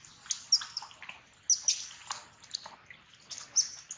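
Baby long-tailed macaque giving a series of short, high-pitched squeaks and shrieks while an adult grabs it, with light splashing in shallow water.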